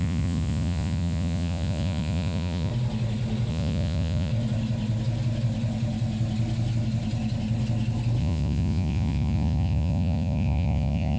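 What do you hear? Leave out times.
1971 Chevrolet C10 pickup's engine idling steadily, with no revving.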